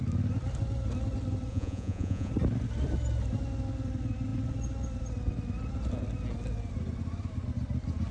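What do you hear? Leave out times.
CFMOTO 450MT's parallel-twin engine running steadily under a heavy low rumble as the bike is ridden off-road, its pitch rising and falling a little.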